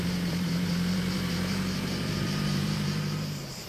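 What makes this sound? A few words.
insects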